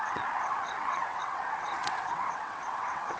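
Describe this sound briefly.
A huge flock of common cranes trumpeting in flight: a continuous chorus of many overlapping calls.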